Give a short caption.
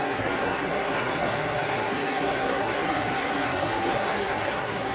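Vehicle engine idling.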